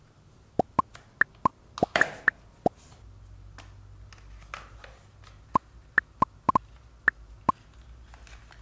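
Handling an Apple leather phone case and its cardboard box: two quick runs of sharp taps and clicks, about eight in each, with a brief rub of cardboard sliding in the first run.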